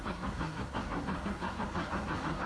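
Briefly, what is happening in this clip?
Distant steam locomotive working.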